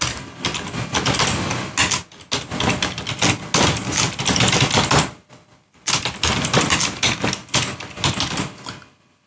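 Typing on a computer keyboard: a quick run of keystrokes, a brief pause about halfway, then another run that stops shortly before the end.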